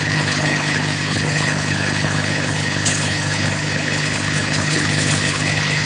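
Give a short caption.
Cold start of a 2021 Honda Civic Sport hatchback's 1.5-litre turbocharged four-cylinder through a muffler-deleted exhaust.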